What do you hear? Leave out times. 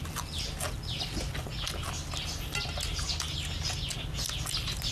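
Chickens chirping and clucking: many short falling chirps with scattered clicks, over a steady low hum.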